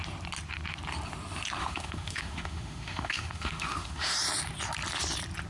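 Close mouth sounds of a man eating chicken curry with his hand: biting into a piece of chicken, with many short wet clicks and smacks of chewing, and one louder rushing noise about four seconds in.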